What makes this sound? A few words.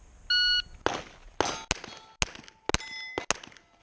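pistol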